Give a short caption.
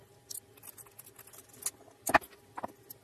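Small metal servo horns and plastic servo cases being handled and fitted: irregular light clicks and clinks.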